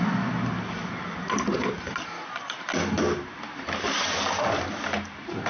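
A handful of sharp plastic clicks and knocks as an ILIFE V7s Pro robot vacuum's housing and bumper are handled on a wooden table during reassembly, over a faint steady hum.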